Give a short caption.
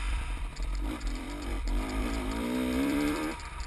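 Dirt bike engine ridden hard over rough ground, its revs rising and falling again and again as the throttle opens and closes. Wind rushes over the helmet-mounted microphone underneath.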